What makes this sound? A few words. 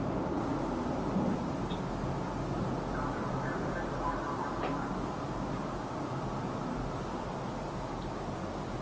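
siren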